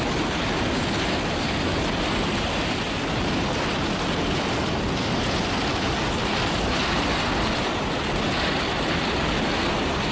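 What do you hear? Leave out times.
Diesel-electric freight train running past: a steady rumble of the locomotives with wheel and rail noise from the wagons.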